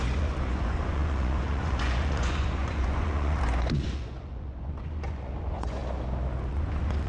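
Inline hockey play on a rink floor: skate wheels rolling and scattered clicks of sticks and puck over a steady low rumble, with two sharp knocks, one a little past the middle and one about two seconds later.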